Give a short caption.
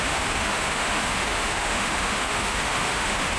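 Heavy rain falling: a steady, even hiss of a downpour.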